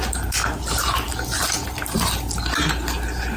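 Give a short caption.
Biting kernels off a sauce-coated ear of fried corn and chewing, as a run of many short crisp bites and wet chewing sounds.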